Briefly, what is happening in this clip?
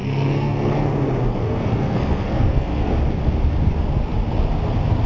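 Volvo B7R Low Entry city bus, its diesel engine running loudly with a low, steady rumble whose pitch drops and rises a few times.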